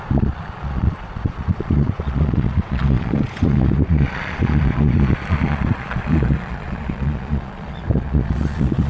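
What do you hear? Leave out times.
Wind buffeting the microphone in irregular low rumbling gusts.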